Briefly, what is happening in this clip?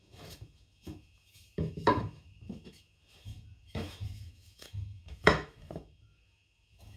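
Pre-cut wooden bee-box pieces being handled and set down on a flat tile.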